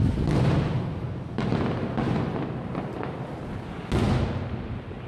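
Aerial fireworks shells bursting in a display: a string of booms, the loudest about half a second in and about four seconds in, with smaller bangs between, each trailing off.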